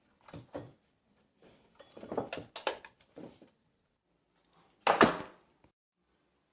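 Clicks and knocks of an old metal folding bellows camera being handled and snapped shut, with a cluster of sharp clicks a little over one and a half seconds in. About four and a half seconds in comes a single louder knock, as the camera is set down on the wooden workbench.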